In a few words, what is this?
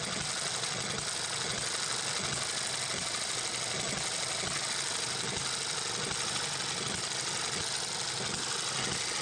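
model engine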